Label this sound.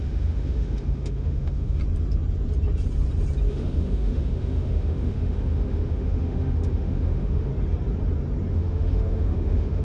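van engine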